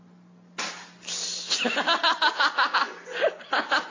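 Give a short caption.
A faint steady hum.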